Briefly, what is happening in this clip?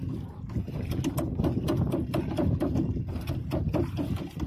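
Wet gill net being hauled by hand over the side of a fishing boat, with a run of clicks, knocks and rustles from the mesh against the hull, over a steady low rumble.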